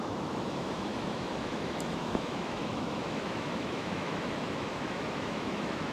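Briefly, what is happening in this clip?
Steady rush of river water spilling over low rock ledges.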